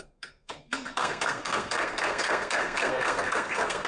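Audience applauding: a few scattered claps at first, then steady clapping from about a second in.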